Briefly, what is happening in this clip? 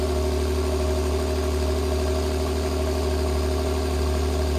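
2019 Porsche 911 Carrera T's 3.0-litre twin-turbo flat-six cold-starting.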